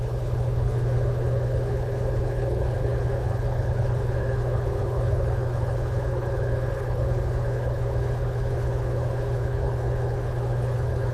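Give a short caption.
Steady low hum and hiss of background noise.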